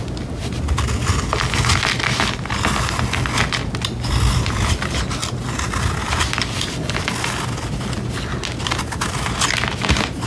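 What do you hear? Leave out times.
Snap-off utility knife blade shaving a dried block of cornstarch, calcium carbonate and chalk: an irregular run of quiet, dry scraping strokes as flakes crumble off.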